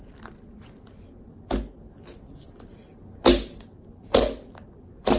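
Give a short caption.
Pink glossy slime with clay charms and sprinkles mixed in, being kneaded and stretched by hand. It makes irregular sharp pops and crackles, a few at a time with short pauses between them.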